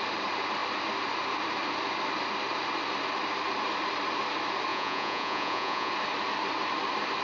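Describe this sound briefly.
Handheld hair dryer switched on and blowing steadily at full power, a rush of air with a faint steady whine in it.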